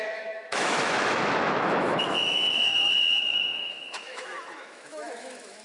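A starting shot fired to send off a cycle tour: a sudden loud bang followed by about three seconds of dense noise that slowly fades. A steady high whistle tone comes in about two seconds in.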